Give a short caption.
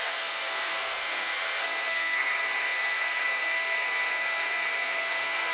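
Handheld hair dryer running steadily, a rush of air with a steady whine on top, blowing hot air onto a vinyl sticker on a motorcycle fairing to soften its adhesive for peeling.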